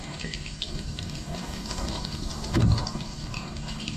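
A single sharp knock on the aluminium boat about two and a half seconds in, heard over a steady low hum and faint bird chirps.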